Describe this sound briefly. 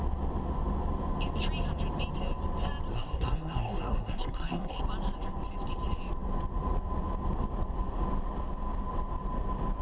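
Steady low road and engine rumble inside a moving car's cabin, picked up by a dashcam behind the windscreen.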